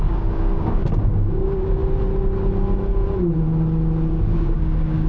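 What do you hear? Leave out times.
Nissan R35 GT-R's full-bolt-on twin-turbo 3.8-litre V6 at highway cruise, heard from inside the cabin as a loud, steady engine and exhaust drone. Its pitch shifts several times as the throttle changes.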